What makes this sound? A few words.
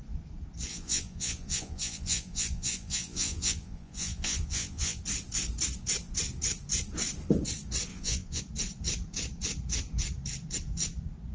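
brush scrubbing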